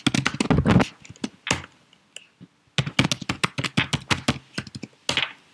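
Keystrokes on a computer keyboard: a quick run of key clicks, a pause of about a second, then a second run of clicks that stops shortly before the end, as a sudo command is typed in and a password entered.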